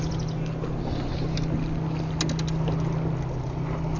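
Boat motor humming steadily, with wind noise on the microphone and a few short clicks near the middle.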